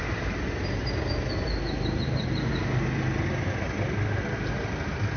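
Steady low engine-like hum over street noise. About a second in, a short run of high chirps falls in pitch over about two seconds.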